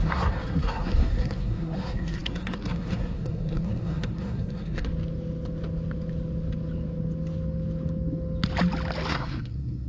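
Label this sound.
trolling motor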